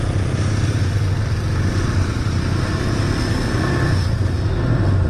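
Motorcycle engine running at a steady cruising speed while riding, a constant low drone, with wind rushing over the microphone.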